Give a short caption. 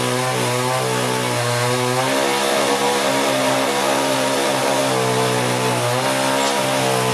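Chainsaw cutting through firewood logs. The engine runs at high revs, its pitch dipping slightly as the chain bites.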